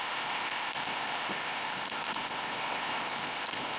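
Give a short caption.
Small wood campfire crackling: irregular sharp pops and snaps, some coming in quick clusters, over a faint hiss.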